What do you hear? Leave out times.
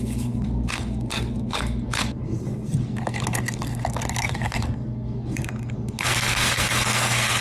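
Scattered small clicks and taps over a low steady hum.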